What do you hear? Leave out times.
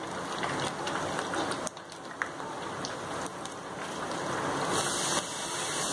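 Medu vadas (urad dal fritters) deep-frying in hot oil: a steady sizzle with scattered small pops.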